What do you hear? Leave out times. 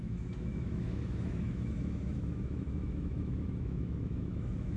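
Sport motorcycle engine idling steadily.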